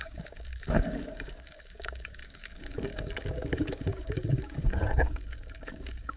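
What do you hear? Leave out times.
Water splashing and gurgling against a small boat, with irregular bumps and knocks, as a bubo fish trap is set into the water.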